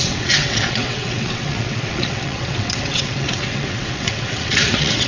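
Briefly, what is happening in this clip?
Ice hockey rink during a stoppage: a steady low hum with scattered sharp clicks and scrapes of sticks and skate blades on the ice.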